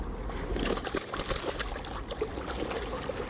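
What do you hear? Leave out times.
River water sloshing and lapping.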